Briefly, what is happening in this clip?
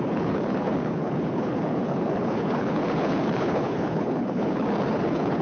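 Wind rushing over a phone's microphone held at the open window of a moving car: a loud, steady rush that blots out everything else.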